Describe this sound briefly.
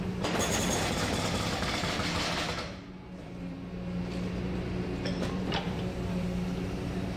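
Excavator's diesel engine running steadily while its hydraulic breaker hammers in rapid, continuous blows.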